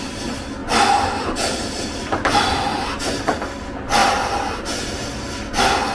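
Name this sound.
breathing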